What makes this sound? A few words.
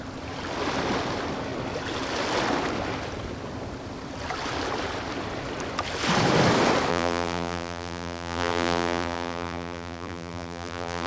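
ocean waves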